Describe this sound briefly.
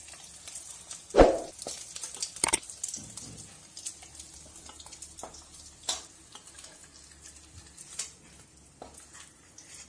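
Steel spatula scraping and clinking against a kadhai and a steel plate as fried soya chaap pieces are lifted out of hot oil, over a faint oil sizzle that fades.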